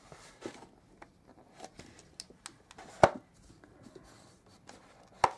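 Cotton-gloved hands knotting the tail of a latex 260 twisting balloon: faint rubbing of rubber and glove, with scattered light clicks, the sharpest a little past two and a half seconds in and another near the end.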